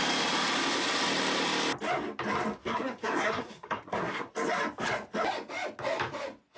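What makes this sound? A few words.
hand saw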